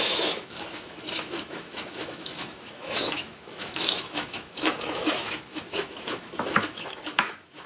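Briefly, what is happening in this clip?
People eating braised pork back ribs with aged kimchi: chewing.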